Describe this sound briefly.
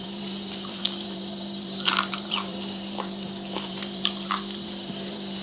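Wet eating sounds: scattered short smacks and squishy clicks as spicy papaya salad is chewed and picked apart with the fingers, over a steady low hum.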